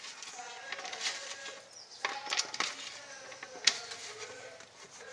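Hands rubbing oil over thin raw potato slices on a plate: soft handling sounds with a few sharp clicks of the slices and fingers against the plate.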